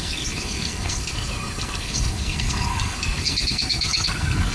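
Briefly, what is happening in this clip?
Several birds chirping and calling.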